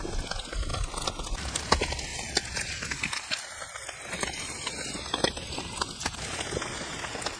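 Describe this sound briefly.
Wood campfire crackling, with many small sharp pops over a steady background hiss.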